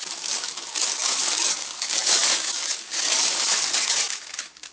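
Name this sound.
plastic bag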